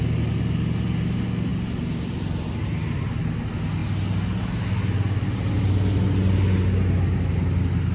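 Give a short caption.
John Deere S120 riding mower's V-twin engine running steadily with the cutting deck engaged as it mows grass.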